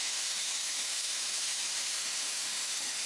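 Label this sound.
frying food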